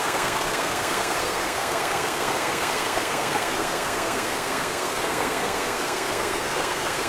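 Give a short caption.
Fast-flowing stream water rushing steadily and loudly, with no break or change.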